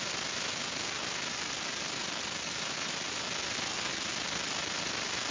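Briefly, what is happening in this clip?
A crowd cheering and clapping during a swimming race: a dense, steady wash of noise that does not let up.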